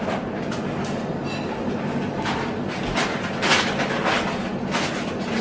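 Café room ambience: a steady hiss with scattered clicks, clinks and rustles, the loudest about three and a half seconds in.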